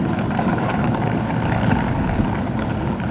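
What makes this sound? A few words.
traffic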